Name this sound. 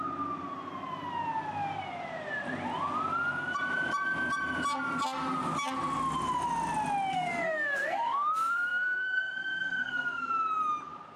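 fire engine siren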